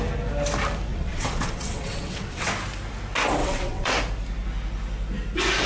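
Two sharp knocks a little over half a second apart, past halfway, the second the loudest, over a low steady hum; a short rush of hiss near the end.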